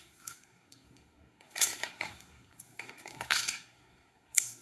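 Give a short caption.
Chunks of dry 'Black Hole' black clay being bitten and chewed with the mouth close to the microphone.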